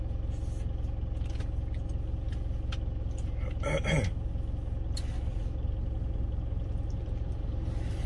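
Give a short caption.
Truck engine idling steadily, heard from inside the cab.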